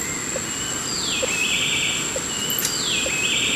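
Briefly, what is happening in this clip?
Rainforest ambience: a steady high insect whine.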